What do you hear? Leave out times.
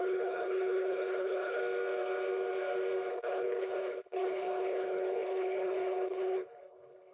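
Whistle of a C11 steam locomotive.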